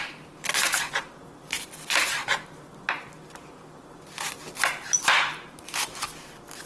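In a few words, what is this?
knife chopping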